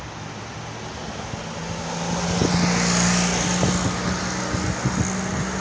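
Street traffic at an intersection: a car engine running steadily, getting louder about two and a half seconds in as cars pass close by, with scattered short knocks.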